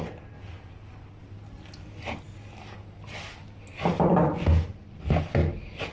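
A hand mixing dry wheat flour and maida in a bowl: soft, irregular scrunching and rubbing strokes, coming thicker and louder from about four seconds in.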